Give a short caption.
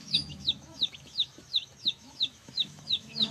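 Aseel chicks peeping.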